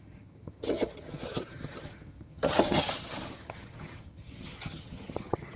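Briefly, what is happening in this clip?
Dogue de Bordeaux (French mastiff) snuffling with its nose in the snow: three short, noisy bursts.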